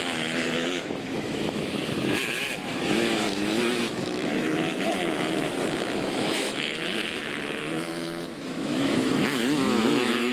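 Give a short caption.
Several enduro dirt bike engines revving up and down as the bikes ride past on a dirt track, the pitch rising and falling with each throttle change.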